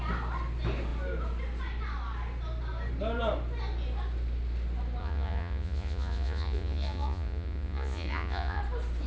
中福里, Guanshan Township - Vegetable wholesale shop
in the Vegetable wholesale shop, small Town